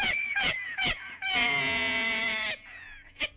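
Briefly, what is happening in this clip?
A man laughing hard in loud, high-pitched shrieking bursts.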